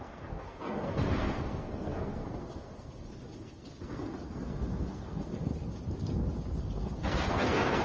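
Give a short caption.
Thunderstorm: steady rain with rumbling thunder, and three louder thunder crashes spread through it.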